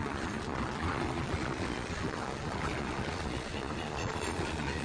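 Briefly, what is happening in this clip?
Intermodal freight cars of a Union Pacific train rolling past close by: a steady rumble of steel wheels on rail.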